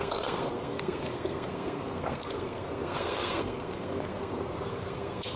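Eating sounds of a person biting and chewing on a crab claw, in a few short bursts, with a sharp click near the end.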